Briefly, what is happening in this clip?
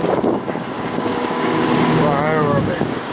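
Outboard motorboat running past at speed.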